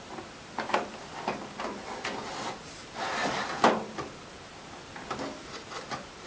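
DVD writer sliding into a computer case's metal drive bay: irregular scraping and clicking of metal against metal as it is pushed in, with the loudest knock about three and a half seconds in.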